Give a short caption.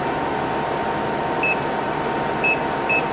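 Steady hum of a 1998 Hitachi Seiki HT23J CNC lathe standing ready, broken by about a dozen short beeps from its control panel.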